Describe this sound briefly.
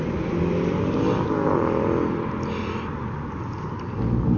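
An engine running steadily.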